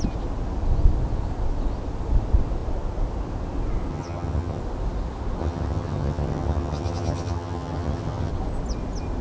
Panketal, Zepernick, Berlin Buch - open field ambience
open field between Berlin Buch, Panketal and Hobrechtsfelde. The areas around were used as disposal for Berlin's wastewaster over decades.
(Sony PCM D50)